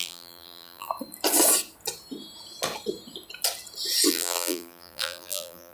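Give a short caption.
Close-miked wet eating sounds: irregular chewing, lip-smacking and slurping bursts with sharp mouth clicks, from someone eating fish curry by hand.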